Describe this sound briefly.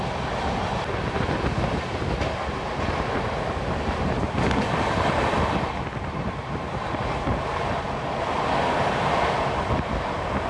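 Express passenger train running at speed, a steady rush of wheel and rail noise with wind on the microphone held outside the coach.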